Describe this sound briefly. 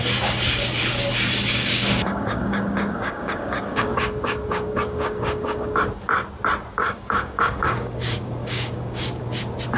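Soft pastel rubbed across textured paper.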